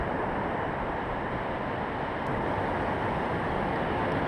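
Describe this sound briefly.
Ocean surf: waves breaking and washing up a sandy beach, a steady rushing noise with little rise and fall.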